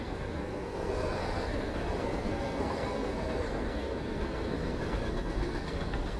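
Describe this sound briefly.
Freight train's diesel locomotive horn sounding a chord in long blasts.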